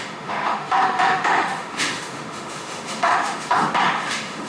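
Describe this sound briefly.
Hooded crow bathing in a plastic bowl of water, with irregular splashes and flutters and the bowl clattering.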